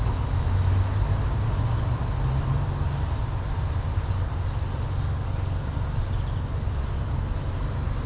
all the mornings of the ... - apr 5 2013 fri